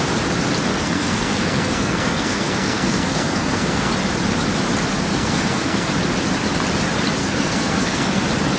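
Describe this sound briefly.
Steady rain falling, an even hiss with the fine patter of drops.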